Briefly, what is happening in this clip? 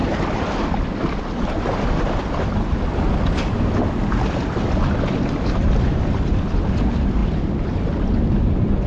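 Wind buffeting the microphone over the steady wash of surf on jetty rocks.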